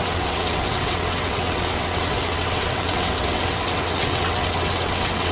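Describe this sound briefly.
Onions and burger patties sizzling steadily on a Blackstone flat-top griddle.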